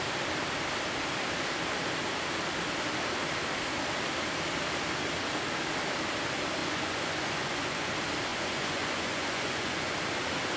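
Looking Glass Falls, a waterfall dropping over a rock ledge into a plunge pool: a steady, even rush of falling water that fades in at the very start.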